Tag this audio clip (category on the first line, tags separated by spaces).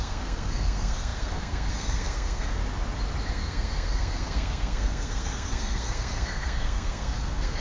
Soundscapes > Nature
field-recording weather-data phenological-recording data-to-sound natural-soundscape raspberry-pi modified-soundscape alice-holt-forest soundscape Dendrophone nature artistic-intervention sound-installation